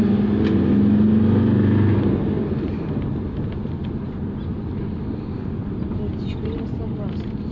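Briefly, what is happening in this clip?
Inside a bus cabin: the bus's diesel engine running as it drives, a steady low rumble.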